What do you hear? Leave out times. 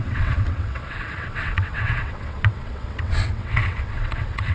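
ATV engine running under way, its pitch rising and falling with the throttle.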